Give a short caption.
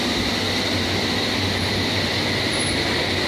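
London Underground S Stock trains running through an underground station.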